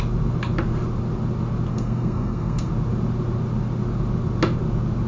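Several short sharp clicks of a computer mouse, scattered irregularly, over a steady low electrical hum.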